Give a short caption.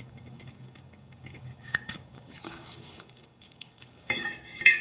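Light clicks and scrapes of a plastic midstream ovulation test being handled.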